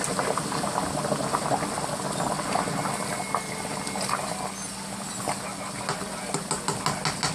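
Ground beef and spaghetti sauce sizzling and crackling in a frying pan, with a pot of water at a boil. Near the end there is a quick run of about six sharp taps.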